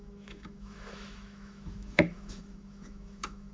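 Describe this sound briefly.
A handful of scattered light clicks and taps as the Emerson turntable's white plastic autoreturn gear is lifted off its spindle and handled over the metal chassis.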